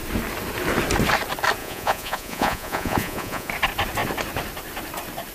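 Small black dog panting in quick, faint, irregular breaths.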